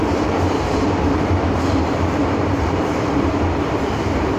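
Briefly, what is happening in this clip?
Steady running noise heard inside an MTR M-Train electric multiple unit carriage travelling through a tunnel: a constant rumble of wheels on rail with a low hum. A few brief, faint high squeaks cut through it.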